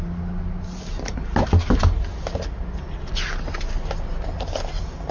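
A heavy hardcover photobook being handled and opened: a few sharp taps and knocks about one and a half seconds in, then a soft paper rustle.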